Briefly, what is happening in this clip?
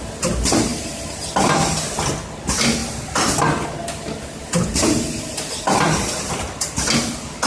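Automatic shrink-film sleeve sealing machine cycling.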